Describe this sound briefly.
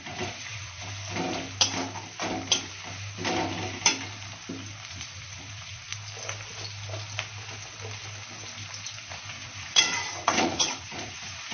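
Sliced onions and chopped green and dried red chillies sizzling in hot mustard oil in a metal kadai. A flat metal spatula scrapes and knocks against the pan as they are stirred, in sharp strokes now and then.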